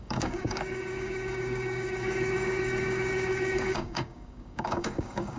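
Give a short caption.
Handling clicks and knocks.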